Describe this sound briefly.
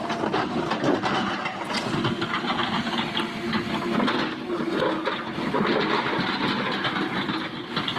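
Sany crawler excavator's diesel engine running steadily under load while its steel bucket scrapes and drags through broken rock and spoil, with frequent clatter and knocks of stones.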